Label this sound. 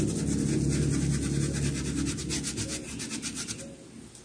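paintbrush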